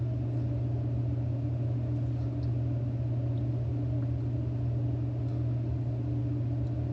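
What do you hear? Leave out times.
A steady low hum that does not change, like a fan or motor running, with a few faint ticks.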